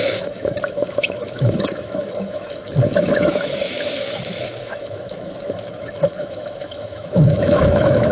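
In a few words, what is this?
scuba regulator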